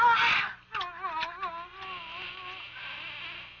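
A short, loud burst, then a high, wavering wail like a woman's voice, drawn out for about three seconds and stopping just before the end.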